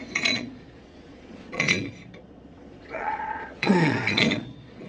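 Metal tools and steel pipe being handled: a few sharp metallic clinks with brief ringing, then a longer, louder rasping stretch a little past halfway.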